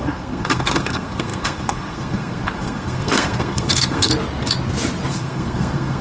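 Small metal carburetor parts (brass jets, screws and springs) clicking and clinking as they are handled and picked from a stainless-steel parts bowl. There is a sharper click about halfway, then a few quick clinks, over a faint steady hum.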